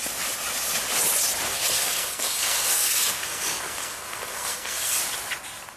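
Nylon shells of two down sleeping bags rustling and swishing in irregular bursts as they are handled and layered on top of each other. The rustling stops abruptly near the end, leaving a quieter, steady background.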